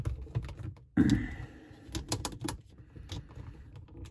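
Plastic clicks and taps from a 1:6 scale action figure being handled and one of its clawed hands taken off, with a louder knock and rub about a second in.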